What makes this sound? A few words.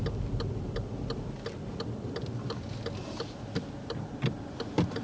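car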